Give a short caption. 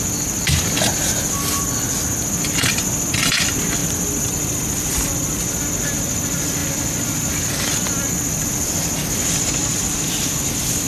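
Metal hoe blade chopping into soil again and again while digging.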